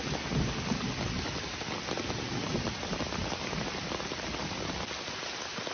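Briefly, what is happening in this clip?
Heavy rain pouring steadily.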